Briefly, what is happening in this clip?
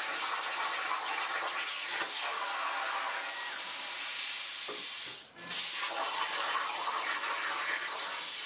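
CNC plasma cutter cutting quarter-inch steel plate.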